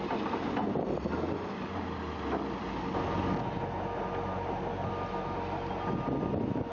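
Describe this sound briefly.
Heavy crawler machinery running hard in mud: the John Deere 750J dozer's turbocharged diesel and its steel tracks clanking and squealing, with the excavator working alongside.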